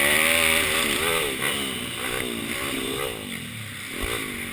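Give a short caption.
Kawasaki KLX110 mini dirt bike's four-stroke single-cylinder engine, heard from on the bike, revving up and down over and over as the rider opens and closes the throttle around a dirt track.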